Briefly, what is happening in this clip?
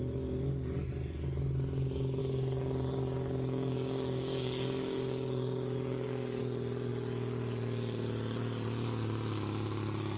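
John Deere 4240S tractor's turbocharged six-cylinder diesel running at high revs under full pulling load, dragging a weight sled.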